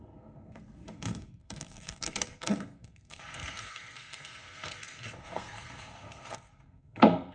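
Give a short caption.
Vinyl wrap film crackling and crinkling as it is peeled off its backing, stretched and worked onto a pickup's body panels, in several loud bursts separated by pauses.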